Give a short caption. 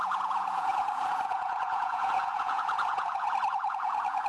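Many police car sirens sounding at once, a dense fast warble throughout.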